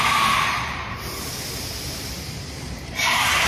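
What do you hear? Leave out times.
Lion's breath in yoga.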